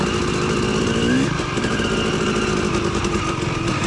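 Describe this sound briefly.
Yamaha WR450F dirt bike's single-cylinder four-stroke engine running under throttle on a trail ride, its pitch rising and falling as the rider works the throttle.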